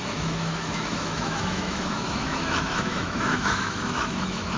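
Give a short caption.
Steady roar of a hand-held gas torch flame browning grated cheese, over the low engine hum of passing road traffic.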